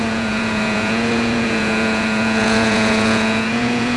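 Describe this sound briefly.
Electric RC trainer plane's E-flite 450 brushless motor (860kv) spinning a 10x5 propeller, heard from the plane itself in flight: a steady buzzing drone over a hiss.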